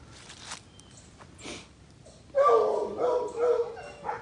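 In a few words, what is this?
dog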